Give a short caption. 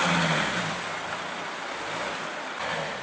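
A car driving past on a snow-covered road, its engine and tyre noise a steady hiss and hum.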